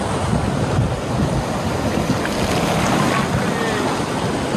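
River rapids rushing and splashing steadily around a bamboo raft as it rides through whitewater.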